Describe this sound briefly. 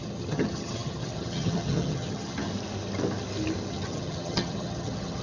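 A spatula stirs chicken pieces through a spiced gravy frying in a metal pot, with soft scrapes and light knocks against the pot over a steady sizzle. A low steady hum runs underneath.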